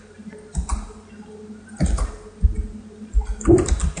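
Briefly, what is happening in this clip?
Typing on a computer keyboard: quick runs of keystroke clicks in irregular bursts with short pauses between them.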